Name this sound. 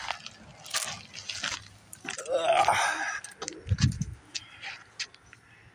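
footsteps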